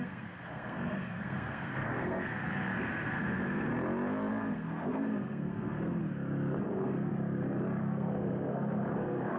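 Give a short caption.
Can-Am ATV engines running under load through deep water, with water splashing.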